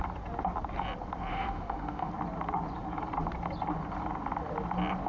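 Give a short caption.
Footsteps tapping on stone paving, irregular and light, over a steady low hum of motor traffic.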